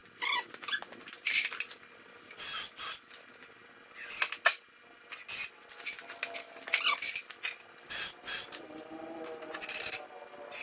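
Short clicks, knocks and clatter of tools and lumber being handled, with a cordless drill driving a screw into the wooden chair frame near the end.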